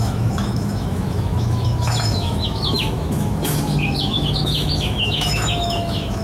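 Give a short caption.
Labrador puppies playing in and against a wire exercise pen: scattered clicks and rattles.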